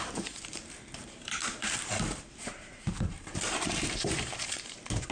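A cardboard shipping package being opened and handled: irregular rustling and scraping of the packaging with a few sharp knocks, starting about one and a half seconds in.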